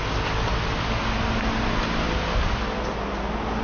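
Steady workshop background noise: a continuous hiss with a low, even hum under it, with no distinct events.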